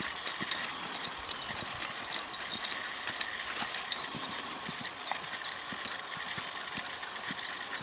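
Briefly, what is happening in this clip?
Hoofbeats of a ridden horse on a sand arena, an uneven run of soft thuds and clicks as it moves at walk and canter.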